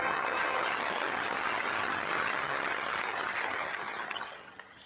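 Large audience applauding, dying away near the end.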